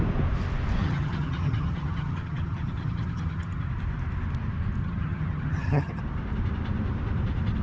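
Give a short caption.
Wind buffeting the microphone outdoors, a loud, steady low rumble.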